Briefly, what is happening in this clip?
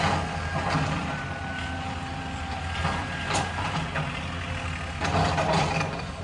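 Caterpillar hydraulic excavator's diesel engine running steadily while it digs, with a whine that rises and falls in pitch as the boom and bucket move.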